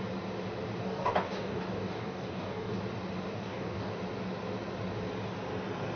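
Steady hum of a kitchen range-hood extractor fan running over the stove, with a short double clink or knock about a second in.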